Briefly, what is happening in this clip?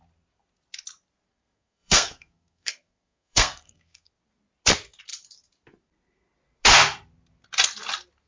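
Hard plastic toys, a doll's pram and a plastic doll, cracking and snapping as a heavy boot stamps on them: about ten loud, sharp cracks at irregular gaps, with smaller clicks and rattles of broken pieces between.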